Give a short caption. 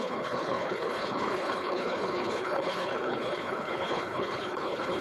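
Organic fertilizer granulator machine running: a loud, steady mechanical noise with a constant hum that does not change.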